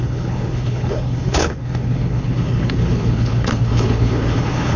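Two sharp knocks about two seconds apart, the louder first: an RV's exterior storage compartment door being shut and latched. A steady low motor hum runs underneath.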